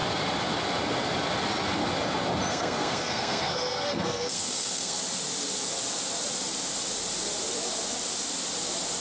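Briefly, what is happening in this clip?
Railway coaches rolling past with a rumble of wheels on rail and a faint high wheel squeal.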